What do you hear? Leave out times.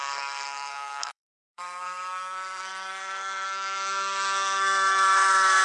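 Radio-controlled model airplane's engine whining in flight, making passes.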